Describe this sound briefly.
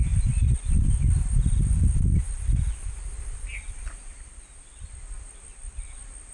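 A steady high insect drone runs throughout, with a few brief bird chirps.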